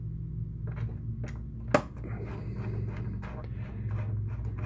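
Small hand screwdriver driving T10 Torx screws into a projector's metal housing: light ticks and scrapes of the bit turning in the screw heads, with one sharp click about two seconds in, over a steady low hum.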